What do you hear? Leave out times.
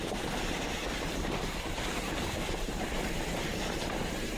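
Mountain bike rolling fast down a dirt forest trail: tyre noise with the chain and frame rattling and knocking over rough ground.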